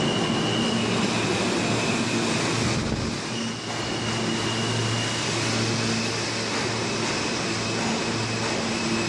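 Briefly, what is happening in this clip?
R160 subway train approaching through the tunnel and pulling into the station.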